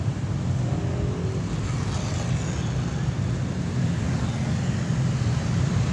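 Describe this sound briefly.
Steady road traffic, mostly motorcycles and a few cars, on a flyover: continuous engine and tyre noise, with single vehicles passing by now and then.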